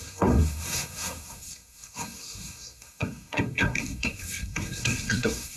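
A steel chisel blade, ground flat as a wide screwdriver, working in the slot of a brass Moen 1423 balancing spool: one sharp metal knock about half a second in, then, after a short lull, a run of irregular small clicks and scrapes as the blade is seated and worked to loosen the mineral-crusted spool.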